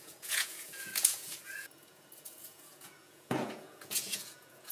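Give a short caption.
Kitchen prep handling noises while raw chicken wings are set up for seasoning on a wooden cutting board.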